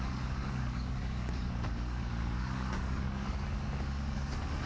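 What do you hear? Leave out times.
Dodge pickup's 24-valve Cummins inline-six turbodiesel running steadily.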